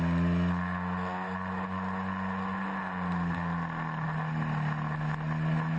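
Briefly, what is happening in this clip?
Piper light aircraft's piston engine and propeller running steadily in flight while towing a glider.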